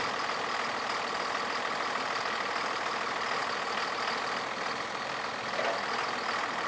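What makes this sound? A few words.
tractor engine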